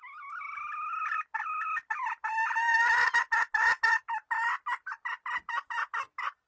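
Junglefowl hen calling: a drawn-out note that swells for about a second and a half, then a run of quick short clucks that slowly spread out. It is a hen lure call used to draw in male junglefowl.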